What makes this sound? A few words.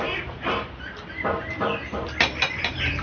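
birds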